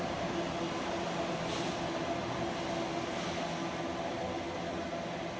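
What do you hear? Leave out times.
Electric passenger train running, a steady hum of several fixed pitches over rumbling noise.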